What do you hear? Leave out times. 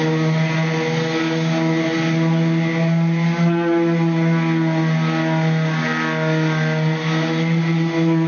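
Electric orbital sander running against a truck bed floor. Its motor makes a steady hum that wavers slightly in pitch as it is worked across the surface.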